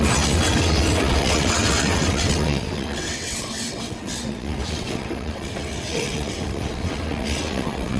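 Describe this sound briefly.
Freight cars of a manifest train rolling past on the rails with a steady rumble.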